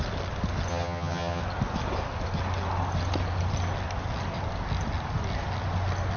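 Hoofbeats of a ridden horse moving at a steady gait over soft dirt arena footing, a continuous run of dull footfalls.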